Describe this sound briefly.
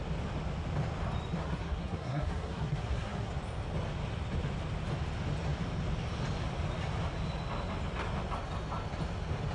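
Steady heavy rumble of a rail car rolling along the track, heard from aboard, with scattered clicks from the wheels.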